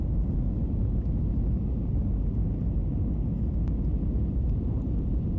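Steady, loud low rumble of a jet airliner's cabin noise, engines and airflow heard from a window seat, during the descent with flaps extended.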